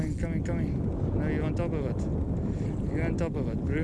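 Wind buffeting the microphone with a constant low rumble, broken by short unclear voice exclamations.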